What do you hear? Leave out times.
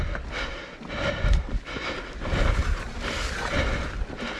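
Mountain bike clattering over a rocky trail: tyres knocking on stones and the bike rattling in a fast, irregular run of knocks, with uneven low rumbles throughout.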